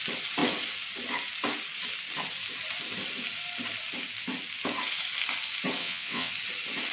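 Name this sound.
frying pan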